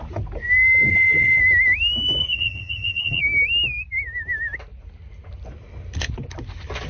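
A person whistling a short wavering tune for about four seconds: one clear note held, then stepping up higher with a warble, then sliding back down and trilling before it stops. A steady low rumble runs underneath, and there is a sharp click about six seconds in.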